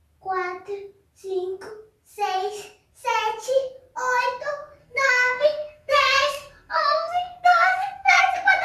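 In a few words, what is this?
child's voice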